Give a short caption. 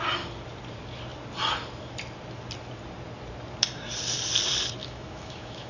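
Close-up eating sounds: short wet mouth noises and chewing while a fried chicken drumstick is pulled apart and bitten.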